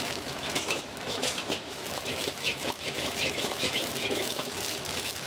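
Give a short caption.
Battered grouper pieces deep-frying in hot oil in a wok, a steady sizzle.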